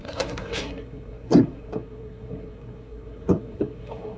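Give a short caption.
Tarot cards being handled on decks laid on a cloth: cards slide and rub as they are drawn off.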